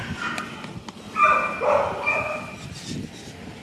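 A dog giving short high-pitched cries, two of them, about a second and a half and two seconds in.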